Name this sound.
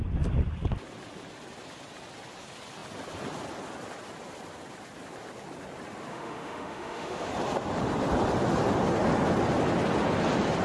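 ocean waves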